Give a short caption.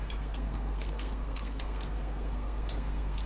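Computer keyboard keystrokes.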